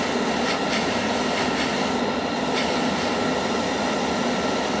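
Gravity-feed airbrush spraying paint: a steady hiss of compressed air.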